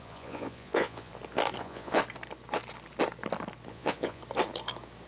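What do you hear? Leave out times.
Close-miked chewing of kimchi-topped tofu: irregular crisp crunches and wet mouth clicks coming in clusters, with short lulls between mouthfuls.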